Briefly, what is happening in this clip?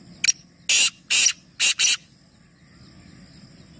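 Black francolin (kala teetar) calling.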